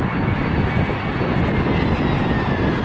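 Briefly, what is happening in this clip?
Airbus A320-200 airliner's CFM56 turbofan engines on final approach and landing.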